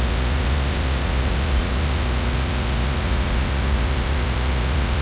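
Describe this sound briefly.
Steady electrical mains hum with a faint even hiss, and a few faint clicks now and then.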